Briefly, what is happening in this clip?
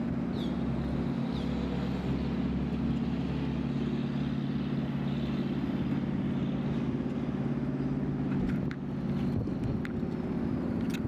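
Large sportfishing yacht's inboard engines running with a steady low drone as it cruises past.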